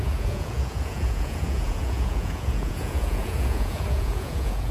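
Wind buffeting the microphone in gusts, over a steady wash of ocean surf.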